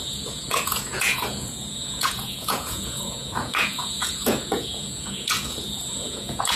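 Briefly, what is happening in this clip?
Close-up eating sounds: chewing and crunching fried fish and rice, with many short wet mouth clicks and crackles.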